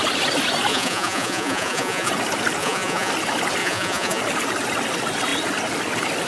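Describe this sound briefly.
River water flowing over rocks in a steady, even rush.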